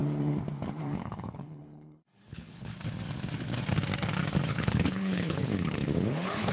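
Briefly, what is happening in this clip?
Rally cars' engines revving hard, rising and falling in pitch through gear changes as the cars slide past on a loose, dusty stage, with tyre and gravel noise.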